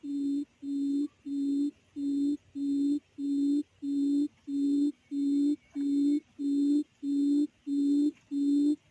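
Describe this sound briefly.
Recorded quail call played from a speaker as a trapping lure.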